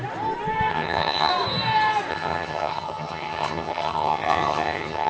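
Several players' and bench voices calling and shouting across an open lacrosse field, overlapping at a distance.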